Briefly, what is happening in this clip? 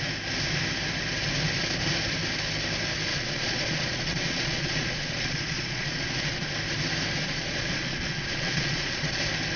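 Triumph Rocket III motorcycle's three-cylinder engine running at a steady cruise, with a constant rush of wind noise over it.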